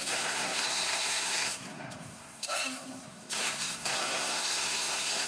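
6 kW fiber laser cutting head piercing and cutting small holes in 10 mm carbon steel plate: a loud hiss of assist gas and burning steel for about two seconds, a quieter gap, then a second hiss of about two seconds.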